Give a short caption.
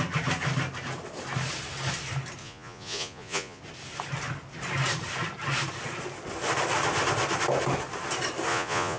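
A steel rod rolled back and forth by hand over a thin metal cladding sheet on a foam mat, bending the sheet into a curve: irregular stretches of rubbing and scraping.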